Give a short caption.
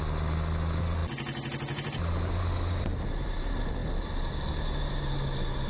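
A heavy diesel engine running steadily with a deep, even throb, laid over as the sound of the toy tractor, broken by three brief dropouts where the footage is cut.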